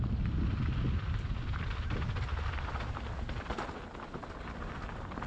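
Wind rushing over the microphone and the rattle of a mountain bike descending a dirt trail at speed, with many small clicks and knocks from the bike over rough ground. The rumble eases a little about two thirds of the way through.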